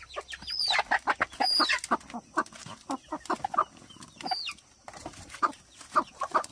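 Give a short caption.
Chickens clucking and squawking inside woven bamboo carry-cages, with rustling and clicking of the bamboo as the cages are lifted and handled.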